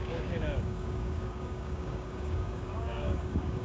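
Low, steady rumble of engines idling as a pickup and a car sit staged on the drag-strip start line, with a steady hum over it. Voices talk nearby in the first second and again about three seconds in.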